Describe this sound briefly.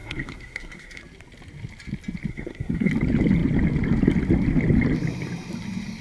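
Scuba diver breathing through a regulator underwater.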